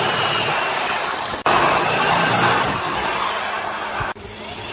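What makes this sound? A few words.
drill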